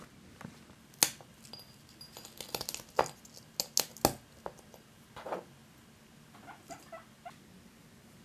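Dry timothy hay cookies being snapped and crumbled by hand, a run of sharp cracks and clicks as pieces break and drop into a small dish, loudest in the middle, with lighter crumbling ticks near the end.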